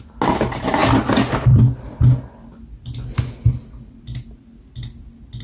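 Typing on a mechanical computer keyboard: a quick run of clicky keystrokes, then a few scattered single clicks.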